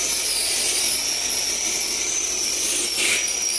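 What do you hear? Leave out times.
High-voltage electric arc jumping from a wire to a metal sphere, fed from a capacitor bank charged to about 12 kilovolts through a 2-megohm resistor. It makes a steady high-pitched hiss with thin whistling tones that waver in pitch, broken by a few short crackles.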